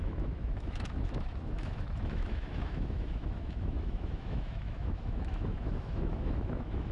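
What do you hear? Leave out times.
Steady wind buffeting a GoPro's microphone as a mountain bike rides fast over dirt singletrack, with the tyres' rumble and small clicks and rattles from the trail mixed in.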